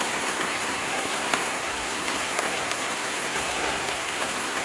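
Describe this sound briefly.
Steady rain falling on foliage, with sharper taps of single drops scattered through it.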